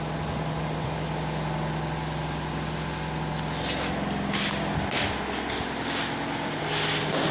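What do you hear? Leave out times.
Electric wall fan running with a steady hum.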